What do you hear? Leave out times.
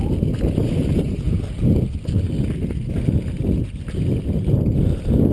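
Mountain bike rolling fast down a loose gravel and rock track: tyres crunching over stones and the bike rattling with frequent small knocks, mixed with rumbling noise on the camera microphone.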